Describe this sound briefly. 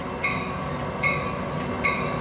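Amtrak San Joaquin passenger train approaching, its low rumble growing steadily louder.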